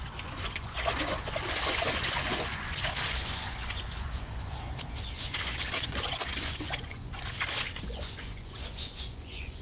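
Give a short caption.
A dog splashing and wading in a garden pond.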